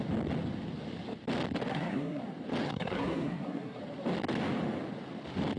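Artillery shells bursting: four blasts about a second and a half apart, each trailing off in a low rumble.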